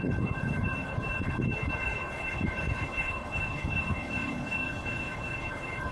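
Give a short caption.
Railroad grade-crossing warning bell ringing steadily in a rapid run of metallic dings, the signal that a train is approaching.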